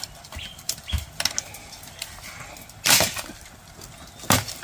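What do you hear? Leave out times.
Wooden branches being broken up for firewood: small cracks and crackles.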